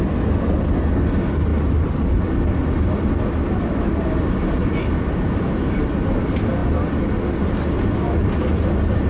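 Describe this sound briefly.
Underground funicular car running through its tunnel: a steady low rumble that swells a little and eases off, with voices of people talking over it.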